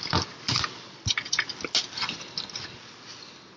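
Small plastic LEGO pieces clicking and ticking as fingers handle them and press them onto a build: several light, sharp clicks, mostly in the first half.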